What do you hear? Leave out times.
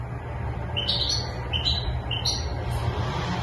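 European goldfinch of the large 'major' race singing: scattered bursts of short, high twittering and chirping notes, over a steady low hum.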